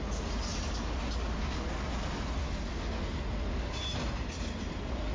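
Freight train of multilevel autorack cars rolling past: a steady rumble of steel wheels on rail, with occasional clacks and a brief high squeal about four seconds in.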